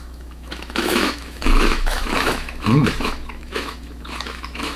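Crunchy Howdah crescent snacks being bitten and chewed, a run of irregular loud crunches, loudest in the first three seconds, then softer chewing.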